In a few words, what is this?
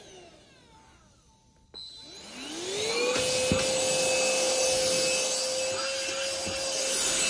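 handheld vacuum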